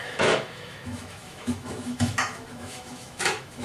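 Rubber bathtub drain gaskets being handled over the tub drain: a few light, scattered knocks and rubs of fingers and rubber against the tub and drain fitting, with one short, sharper noise just under half a second in.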